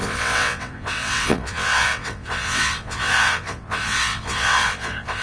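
Hydraulic floor jack being pumped with its long handle to raise the car, in repeated mechanical strokes about two a second.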